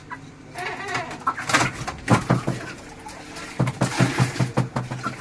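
Chickens clucking in a run of short, sharp calls, busiest about halfway through.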